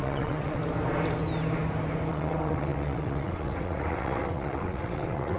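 Shortwave hiss and static from a Tecsun PL-660 portable receiver's speaker as it is tuned upward in steps through the 15 MHz band, with no station locked in. A steady low hum runs underneath, and a few faint short whistles sound higher up.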